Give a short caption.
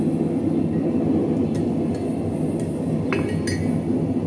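Small ball-peen hammer striking a hot steel ring on a steel anvil face: a few single ringing blows.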